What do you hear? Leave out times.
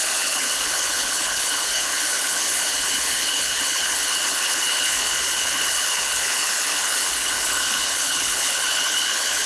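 Electric core drill with a 125 mm bit cutting through a brick wall, running continuously under load, together with a vacuum cleaner sucking up the dust at the bit.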